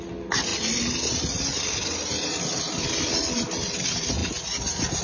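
Hand-held pump-up foam sprayer spraying wheel-cleaning foam onto a car's alloy wheel and tyre: a steady hiss that starts suddenly about half a second in.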